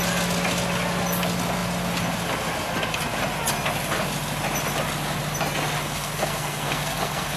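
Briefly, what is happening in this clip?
Diesel switcher locomotive's engine running with a steady low drone as it moves a train slowly past, its pitch stepping down and back up a few times, and dropping a little when the cars behind it pass.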